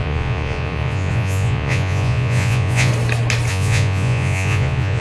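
Oracle cards being shuffled by hand: a run of light snaps and clicks starting about one and a half seconds in, over a steady low hum.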